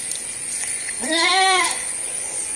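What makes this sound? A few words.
goat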